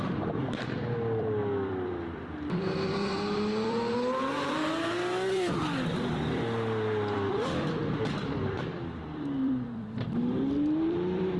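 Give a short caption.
Lamborghini Aventador SVJ's naturally aspirated V12, fitted with an aftermarket exhaust and test pipes, revving hard. Its pitch climbs and falls away several times, dropping sharply at each upshift.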